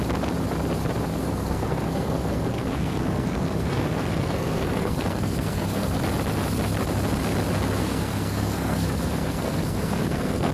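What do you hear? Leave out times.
A small boat's motor running steadily, holding an even engine tone throughout, with wind buffeting the microphone.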